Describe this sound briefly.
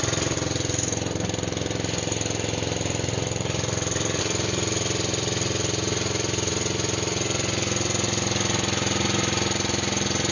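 Engine of a motor tour boat running steadily under way, a constant drone that holds its pitch.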